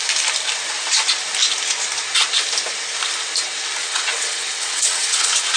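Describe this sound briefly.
Handling noise of a nylon tactical backpack being packed and pressed by hand: irregular rustling of the fabric and light clicks and knocks of gear being moved about on a wooden table.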